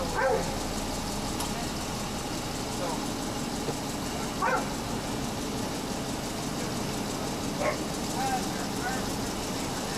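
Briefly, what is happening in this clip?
A car passing along the street.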